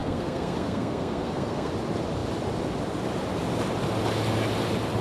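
Steady rush of sea waves and wind over open harbour water. A low steady hum comes in about four seconds in.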